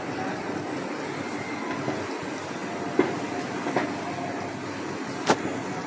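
Spatula stirring thick haleem of lentils and pounded meat in an aluminium pressure cooker, a steady scraping churn with a few sharp taps of the spatula against the pot, the last and loudest near the end.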